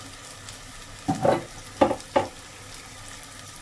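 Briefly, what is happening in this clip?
Potato bites deep-frying in hot oil in a small pan, a steady faint sizzle.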